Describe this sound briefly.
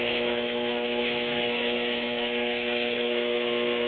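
Electric treadmill running: a steady motor hum with several fixed tones, plus hiss from the moving belt.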